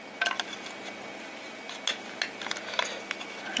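A few light clicks and taps of a hard plastic Raspberry Pi case being handled in the fingers, the sharpest about halfway through.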